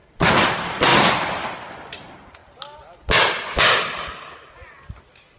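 Shotgun shots fired in two quick pairs, the two shots of each pair about half a second apart and the pairs about three seconds apart, each report trailing off in a long echo. A few fainter, sharper cracks come in between.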